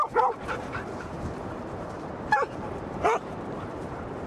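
Huntaway dog barking: a quick run of about four barks, then two single barks a few seconds later, over a steady background rush.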